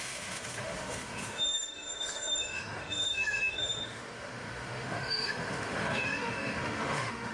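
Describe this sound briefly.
Green box-cab electric trolley car C-145 rolling on curved track.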